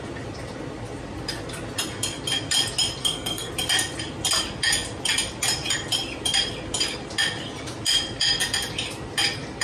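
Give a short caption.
A metal spoon knocking and scraping against a bowl as beaten egg is scraped out into a frying pan.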